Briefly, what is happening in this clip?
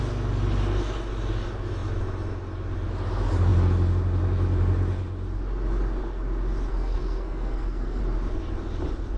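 BMW Z4 (E85) roadster under way.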